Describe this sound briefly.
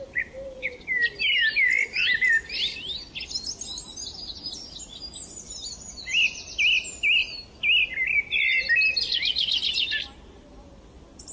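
Songbirds singing: many quick high chirps and trills in clusters, with a couple of short lulls.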